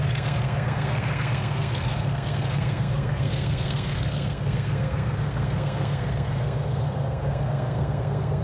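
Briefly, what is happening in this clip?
Douglas DC-3's two radial piston engines running at taxi power with the propellers turning.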